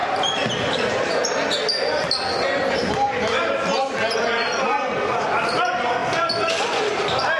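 Live gym sound of a basketball game: a ball dribbling on a hardwood court and short sneaker squeaks over steady spectator chatter, echoing in a large gym.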